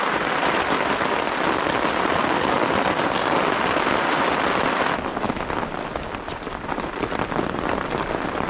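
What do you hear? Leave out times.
Rain falling steadily on tent fabric, an even hiss of rain with many separate drop hits.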